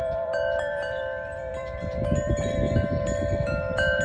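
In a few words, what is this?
wind chime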